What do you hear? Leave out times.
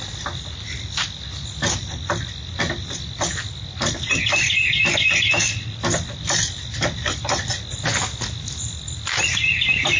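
Hydraulic floor jack being pumped by its long handle under load, giving a string of faint, irregular clicks and knocks.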